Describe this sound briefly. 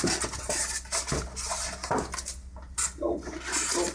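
Polystyrene foam packaging being lifted and handled: irregular rubbing and scraping with a scatter of light knocks.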